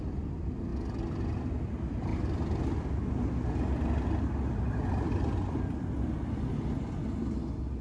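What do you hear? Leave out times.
Class 37 diesel locomotive's English Electric V12 engine running as the locomotive approaches and draws alongside, its low rumble growing steadily louder.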